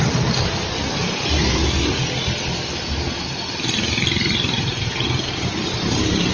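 Road traffic passing close: an intercity coach bus goes right by with its engine running, then a minibus, motorcycles and a car drive past.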